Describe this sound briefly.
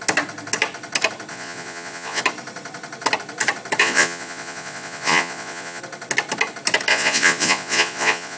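Keystrokes on a Commodore PET 4032's keyboard: short, sharp key clacks in irregular runs with pauses between, as a line of BASIC is typed in.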